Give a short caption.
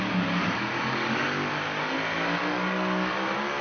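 Mini modified pulling tractor's engine revving hard while hooked to the pulling sled.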